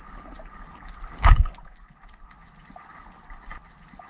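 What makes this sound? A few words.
speargun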